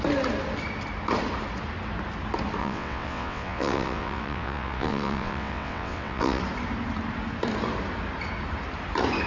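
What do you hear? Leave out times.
Tennis rally.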